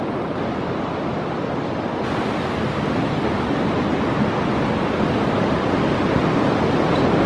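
Steady rush of ocean surf breaking on a beach, an even noise with no distinct calls or knocks.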